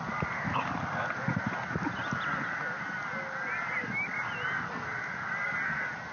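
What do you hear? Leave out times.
A steady background chorus of bird calls, many overlapping calls at once. Under it are dull thuds of a horse's hooves on the sand arena, and a few sharp knocks.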